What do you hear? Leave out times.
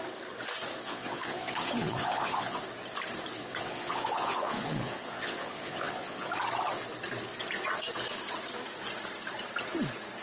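Water running and trickling from a pipe into a plastic colander of thin raw carp slices, rinsing them in cold water for carp arai. Occasional sharp clicks and knocks.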